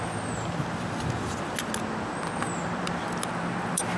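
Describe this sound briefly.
A few short, sharp clicks of steel scissor blades against the plastic handle of a leaf-blower recoil starter as the old pull rope is pushed out of it, over a steady low background hum.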